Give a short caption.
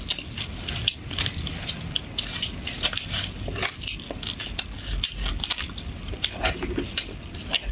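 Close-up eating sounds of a person sucking and chewing spicy beef bone marrow from a bone held to the mouth: a dense, irregular run of wet smacks and clicks.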